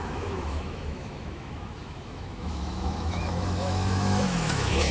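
Street traffic passing. About three seconds in a sport motorcycle rides by, its engine note climbing and then dropping as it passes, loudest near the end.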